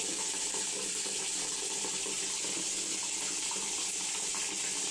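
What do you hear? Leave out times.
Water running from a tap into a ceramic washbasin, a steady stream splashing on the bowl.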